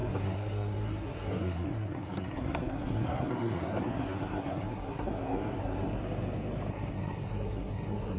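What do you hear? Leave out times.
Diesel engine of heavy earthmoving equipment running steadily.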